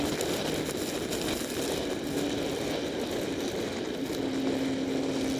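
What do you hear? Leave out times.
Onboard sound of a Spec Racer Ford's four-cylinder engine at racing speed.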